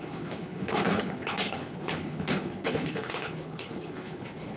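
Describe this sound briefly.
Tomatoes and onions being picked out of a wire vegetable rack lined with newspaper: irregular rustles of paper and light knocks of produce against the wire.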